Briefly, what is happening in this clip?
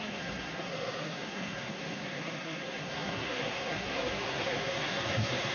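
iRobot Roomba i3 robot vacuum running on a hardwood parquet floor: a steady motor hum and hiss from its suction and brushes.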